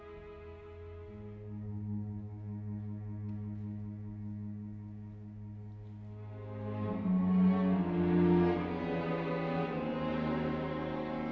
String quartet Dominant from Moscow